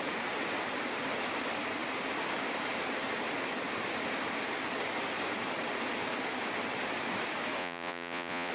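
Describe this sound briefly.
Steady rushing of falling water, as from an aviary waterfall, even and unbroken throughout.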